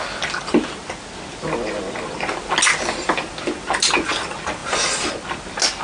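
Close-up eating sounds of chow mein noodles: chewing and slurping, with a few sharp clicks of chopsticks against plates or mouths.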